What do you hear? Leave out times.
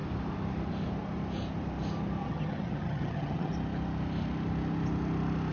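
Steady low engine hum from a row of parked food trucks.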